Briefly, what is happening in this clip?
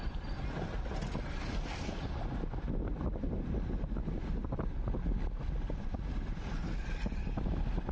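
Steady noise of a moving vehicle, with wind buffeting the microphone.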